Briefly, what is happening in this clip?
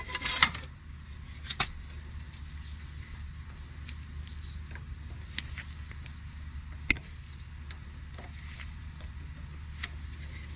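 Metal hand tools clinking and scraping on steel suspension parts as needle-nose pliers work a bent cotter pin out of a tie rod end's castle nut.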